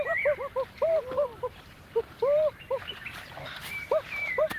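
A fast run of short, squealing animal calls, several a second, each rising and falling in pitch.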